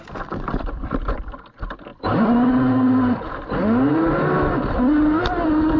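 Onboard a Traxxas M41 Widebody catamaran RC boat: water slapping and splashing against the hull, then about two seconds in the electric motor and drive spin up into a loud whine. The whine drops away briefly, climbs again and then holds nearly steady.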